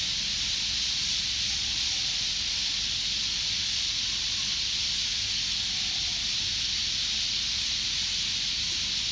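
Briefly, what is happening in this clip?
A huge flock of small birds massed in the trees, their countless calls merging into one steady, dense, high-pitched chatter with no single call standing out.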